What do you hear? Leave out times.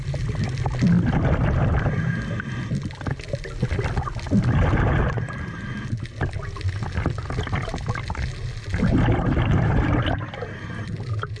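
Scuba diver breathing through a regulator underwater.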